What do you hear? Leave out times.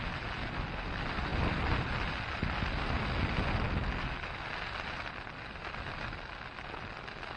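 Steady rain falling on a tarp overhead, with wind gusting on the microphone.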